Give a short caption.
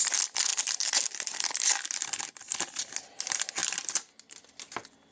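Stack of hockey trading cards being handled and flicked through, card stock sliding and snapping against card.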